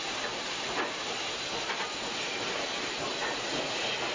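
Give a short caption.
Footplate sound of the GWR King class steam locomotive No. 6023 'King Edward II' under way.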